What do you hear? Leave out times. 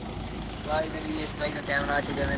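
Low, steady rumble of the Audi Q5 SUV's engine as it crawls up a dirt slope.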